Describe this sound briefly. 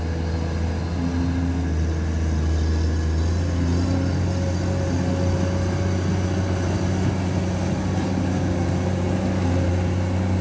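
Komatsu PC210 excavator's six-cylinder diesel engine running steadily close by.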